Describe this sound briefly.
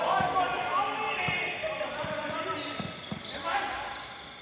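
Basketball bouncing on a hard court during a pickup game, with short impacts scattered throughout, under players' shouting and calling voices.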